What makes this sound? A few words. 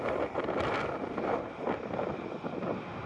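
wind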